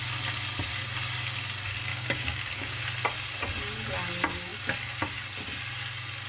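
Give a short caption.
Sliced onion sizzling in hot oil in a stainless steel frying pan.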